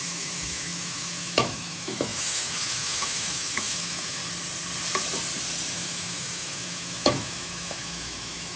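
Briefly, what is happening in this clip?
Minced onion, garlic and ginger sizzling in hot oil in an aluminium pot, stirred with a wooden spoon that now and then knocks and scrapes against the pot.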